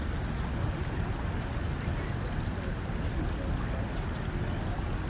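Steady low rumble of outdoor background noise through a surveillance camera's microphone, with a few faint short chirps above it.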